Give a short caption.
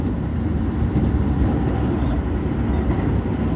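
Keio 9000 series electric train running, heard from inside the car: a steady rumble of wheels on rail, with a few clacks over rail joints.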